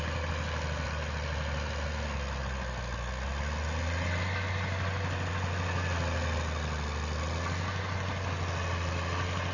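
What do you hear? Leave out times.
Caterpillar D6C crawler tractor's diesel engine running steadily under load as it drags a cultivator through hard-packed soil.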